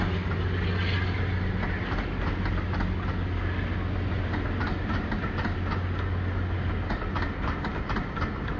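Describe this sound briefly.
Class 52 'Western' diesel-hydraulic locomotive D1040 pulling away under power and passing close by, its engines running with a whine that rises and falls as it goes past. After it has passed, the engine sound fades and the coaches' wheels clatter in a rapid clickety-clack over the rail joints.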